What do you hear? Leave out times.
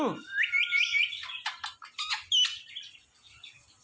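Indian ringneck parakeet calling.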